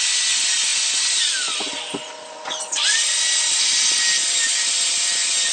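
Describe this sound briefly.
Electric drill spinning a nylon cup brush against glass mosaic tile, scrubbing dried grout off: a steady motor whine over a scrubbing hiss.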